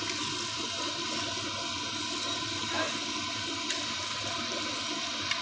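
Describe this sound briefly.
Hot oil in a large kadhai sizzling and bubbling hard as a batch of finger fries deep-fries, a steady rushing fizz.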